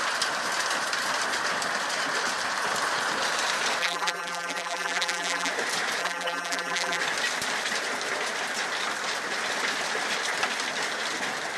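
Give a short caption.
Large hailstones pelting the ground, deck and garden in a loud, dense, unbroken clatter of countless small impacts.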